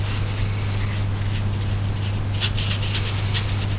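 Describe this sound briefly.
Watercolour brush stroking and dabbing on paper.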